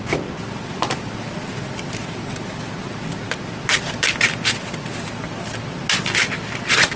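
A small deck of oracle cards being handled and shuffled by hand: scattered short card snaps and flicks, a quick cluster about four seconds in and the sharpest snap about six seconds in.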